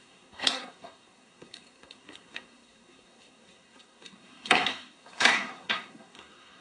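Handling noise at a soldering bench: sharp knocks and clatters of small hard objects, with a loud one about half a second in, lighter ticks after it, and a louder cluster of three about four and a half to five and a half seconds in.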